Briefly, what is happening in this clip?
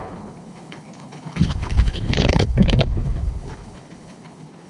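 A vehicle passing.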